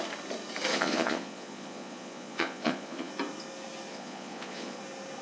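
Chunks of jaggery tumbling off a plate into a pan of liquid, a short rustling clatter about a second in, followed by a few faint, sharp clicks.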